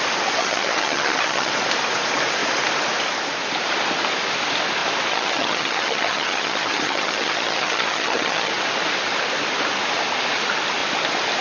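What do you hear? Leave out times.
Heavy rain falling steadily on a leafy forest canopy, an even hiss of water.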